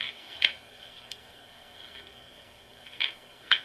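Flat iron being drawn through sections of hair, making short swishes and ticks: two quick pairs, one at the start and one about three seconds in.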